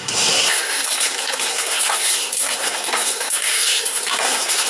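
Scratchy rubbing and crinkling with many small clicks: the release backing being peeled off two-sided tape while a tailgate spoiler is pressed down along the tailgate. A faint steady hum sits underneath from about a second in.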